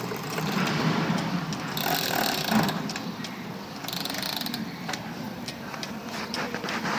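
Carved cuckoo clock's mechanical movement ticking and clicking, with a couple of brief hissing rushes about two and four seconds in.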